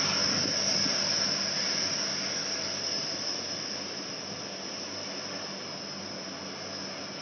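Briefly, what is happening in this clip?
Hull Trains Class 180 'Adelante' diesel multiple unit pulling away under power, its diesel engines running with a steady high whine, fading steadily as it draws away.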